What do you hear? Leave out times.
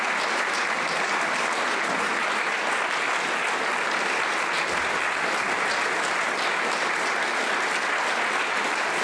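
Audience applauding, a steady, even clapping that holds its level without a break.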